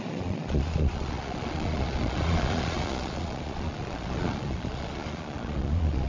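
Sea waves washing against the shore, the hiss swelling about two seconds in, with gusty wind buffeting the microphone.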